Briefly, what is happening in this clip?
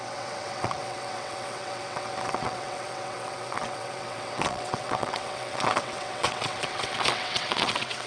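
Bissell PowerLifter vacuum running steadily through its hose attachment.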